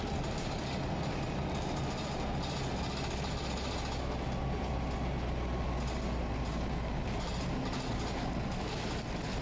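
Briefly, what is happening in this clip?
Dennis Dart single-deck bus with a Cummins diesel engine and Allison automatic gearbox, running, heard from inside the passenger saloon as a deep, steady rumble.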